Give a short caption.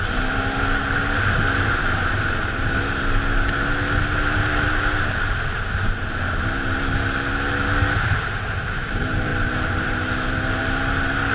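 Enduro motorcycle engine heard from on board the bike, revving up repeatedly as it accelerates and dropping in pitch at each gear change, over a steady rumble.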